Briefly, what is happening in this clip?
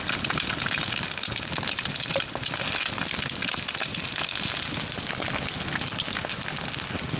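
Eggs and slices of salami frying in a pan over a wood campfire.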